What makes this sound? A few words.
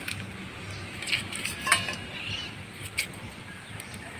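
rooster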